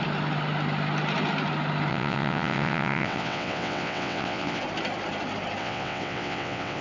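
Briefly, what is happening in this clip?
Engine of a home-built crawler-tracked paddy spraying machine, driving its hydraulic drive, running steadily.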